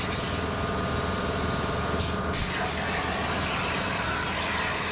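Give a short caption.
Langmuir Crossfire CNC plasma torch cutting metal: a loud rushing hiss of the arc and air that breaks off and restarts several times as the torch moves between cuts. A steady hum from a large floor fan running beside the table sits underneath.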